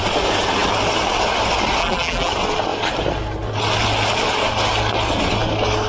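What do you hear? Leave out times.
Fat 26x4 tires of an e-bike rolling over dry fallen leaves on a trail, a continuous rustling crackle that rises and falls, over a steady low hum.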